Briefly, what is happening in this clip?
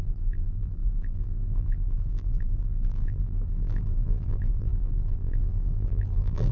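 Low, steady road and tyre rumble inside the cabin of an electric Tesla on a slow residential turn.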